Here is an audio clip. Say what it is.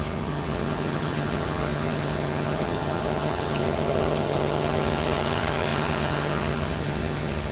Soundscapes > Urban
High Street Evening Traffic
bus, recording, car, noise, soundscape, city, ambience, crossing, cars, ambient, field-recording, evening, roar, vroom, high, bustle, engine, field, traffic, road, street